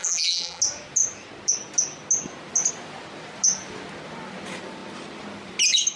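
White-rumped shama (murai batu) of the Medan type singing in its cage, a bird that has just arrived and is singing straight away. It gives a quick tumbling phrase, then a string of about seven short high chirps that each drop in pitch, a few to the second, then another quick phrase about five and a half seconds in.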